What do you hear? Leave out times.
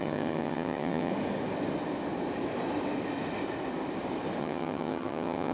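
Kowloon–Canton Through Train of double-deck coaches behind an electric locomotive running non-stop past the platform at speed: a loud, steady rush of wheels on rail.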